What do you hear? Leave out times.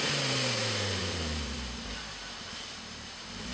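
Tuned 2012 Volvo C30 R-Design's turbocharged five-cylinder, breathing through an ELEVATE 3-inch downpipe and sport exhaust, heard at the tailpipes as it is revved at a standstill. It idles briefly.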